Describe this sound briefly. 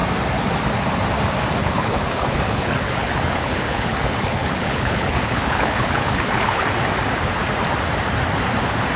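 Steady rushing water: an even, unbroken hiss that holds at one level throughout.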